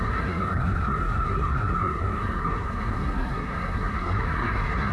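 Hero Splendor 100 cc single-cylinder motorcycle engine running steadily at cruising speed, heard from the rider's seat over a steady low rumble.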